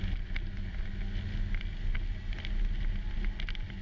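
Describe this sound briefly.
Snowmobile engine running steadily at cruising speed, a constant low drone, with wind and a scatter of small clicks over it.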